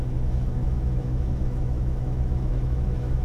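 A steady low rumbling hum that holds even throughout.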